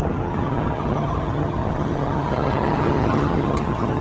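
Low steady rumble of a car's engine and road noise heard from inside the car's cabin. The rumble swells a little about three seconds in, and there is a faint click shortly before the end.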